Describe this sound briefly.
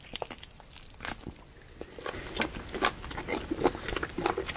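A person chewing raw live small octopus.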